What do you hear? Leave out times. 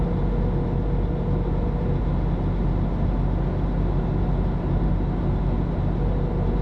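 Truck's diesel engine idling steadily with the truck standing still, heard from inside the cab.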